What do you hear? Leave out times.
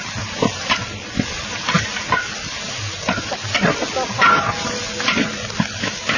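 Chopped shallots and chili paste sizzling in hot oil in a large metal wok, stirred with a metal spatula that scrapes and taps against the pan.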